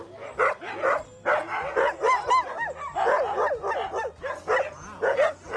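A pack of sled dogs barking, yipping and whining over one another without a break, with high whines that rise and fall in pitch. The noise is the dogs' excitement and eagerness to run.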